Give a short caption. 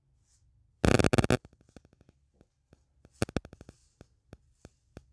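Hands and a comb working hair into a tight bun.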